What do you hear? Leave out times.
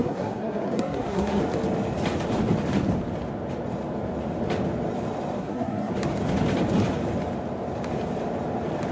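BYD large electric bus heard from inside the cabin while driving.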